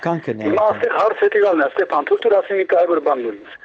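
Speech only: a voice heard over a telephone line, thin and narrow-sounding, with a man's studio voice coming in briefly near the end.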